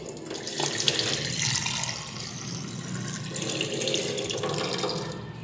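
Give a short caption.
Water running from a drinking-water cooler's tap into a plastic cup.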